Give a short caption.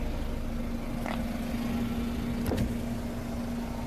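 A 2014 Hyundai Tucson idling with a steady hum, broken by a handful of sharp clicks and knocks.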